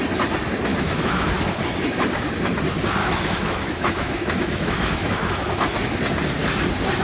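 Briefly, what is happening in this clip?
Loaded trash cars of a freight train rolling past close by: a steady, loud rolling noise of steel wheels on rail, with frequent clicks.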